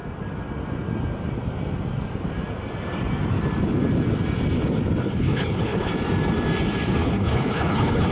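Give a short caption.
Airbus A320 jet airliner on landing approach, its engines' whine and rumble growing louder as it comes in low.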